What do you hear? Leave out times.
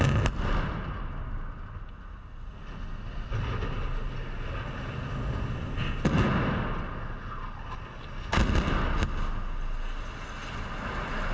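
Explosive demolition charges felling a power-plant chimney and SCR structure.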